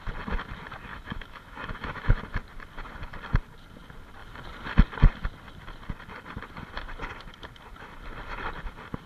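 Mountain bike ridden fast over a bumpy dirt forest trail: steady tyre noise with irregular knocks and rattles from the bike over roots and bumps, a couple of heavier thumps about halfway through.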